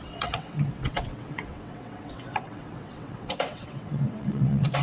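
Computer keyboard keys clicking as a short word is typed: about ten separate faint keystroke clicks, spread unevenly.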